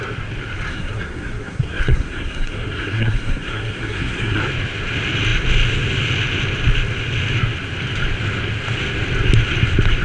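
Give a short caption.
Downhill mountain bike descending a dry dirt and rock trail at speed. Wind rushes over the camera microphone, the tyres run on the dirt, and the bike's chain and frame rattle.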